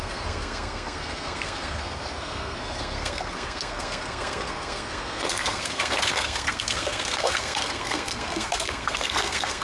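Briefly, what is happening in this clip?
River water flowing steadily over a low rumble.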